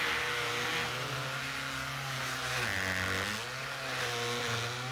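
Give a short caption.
Cordless palm sander running steadily, sanding down Bondo Glass fibreglass filler on a diffuser panel.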